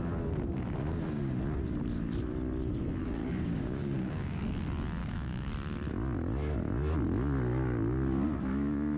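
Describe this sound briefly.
Motocross bike engine heard from onboard, revving hard and dropping off over and over as the rider accelerates, shifts and rolls off over the jumps.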